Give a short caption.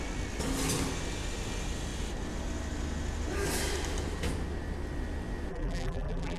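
Popiah vending machine running through its heating cycle.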